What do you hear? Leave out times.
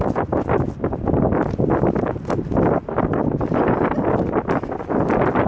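Paint-smeared boxing gloves repeatedly smacking bare skin, with irregular thuds and feet shuffling on dry grass, and voices grunting and laughing.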